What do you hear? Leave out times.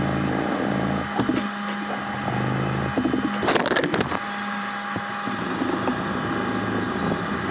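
Hand sanding a stainless steel knife blade with sandpaper, played back sped up: fast, scratchy rubbing over a steady hum.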